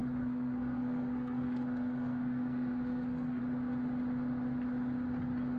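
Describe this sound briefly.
Steady machinery hum: one strong, unchanging low tone over a noisy mechanical background, with a few faint ticks.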